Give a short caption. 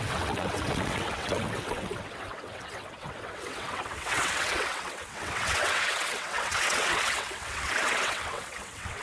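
Water washing against the hull of a small sailboat moving under sail in a light breeze.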